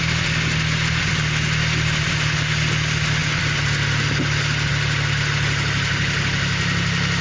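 Car engine idling: a steady low hum with a light hiss over it.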